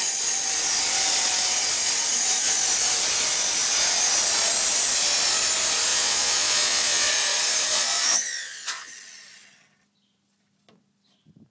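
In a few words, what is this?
circular saw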